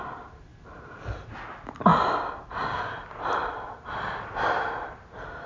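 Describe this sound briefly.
A woman breathing hard from the effort of a plank hold.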